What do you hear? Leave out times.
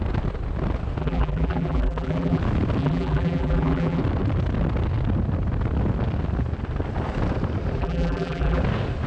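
Kawasaki Versys 650 motorcycle's parallel-twin engine running at riding speed on a gravel road, under heavy wind buffeting on the microphone.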